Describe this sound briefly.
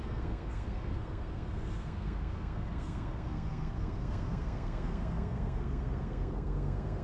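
Street traffic heard from a moving bicycle over a steady low rumble of wind on the microphone.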